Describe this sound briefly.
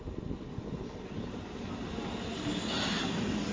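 Electric multiple unit local train running in alongside the platform and braking to a stop.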